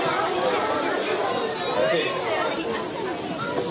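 A room full of children chattering, many voices talking over one another at once.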